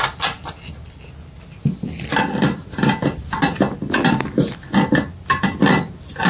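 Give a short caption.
Wrench turning a nut down onto a brass closet bolt at the base of a porcelain toilet bowl.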